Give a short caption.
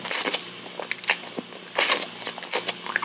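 A person slurping spaghetti strands and chewing, a run of short wet slurps and mouth clicks.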